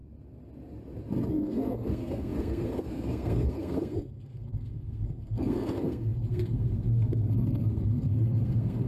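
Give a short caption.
Glider cockpit noise during an aerotow takeoff run: the wheel rumbles over a dirt runway amid rushing air, with a tow plane's engine running ahead.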